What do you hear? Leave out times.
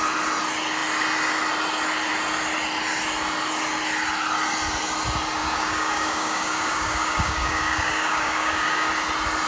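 Handheld electric heat gun running steadily, a constant rush of blown air over a low steady hum, as it is played over wet epoxy resin to spread and feather the poured colours.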